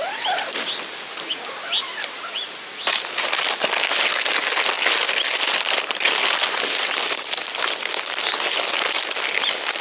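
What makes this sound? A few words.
tent fabric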